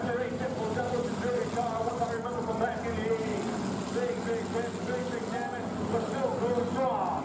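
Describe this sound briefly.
Demolition derby cars' engines running steadily in the arena, under a continuous babble of crowd voices.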